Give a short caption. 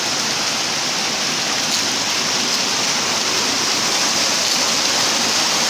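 Fast forest stream rushing and splashing over rocks.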